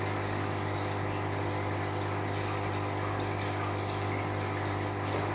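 A steady low electrical hum with faint even overtones and a light hiss, unchanging throughout.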